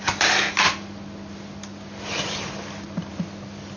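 Handling noise: a quick cluster of sharp clicks and taps in the first second, then a soft rustle about two seconds in and two light ticks, over a faint steady low hum.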